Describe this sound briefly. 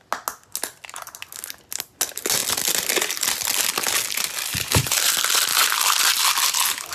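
Product packaging crinkling as it is handled and unwrapped.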